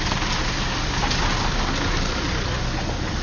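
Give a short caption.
Motorcycle engine running at low speed, a steady low hum.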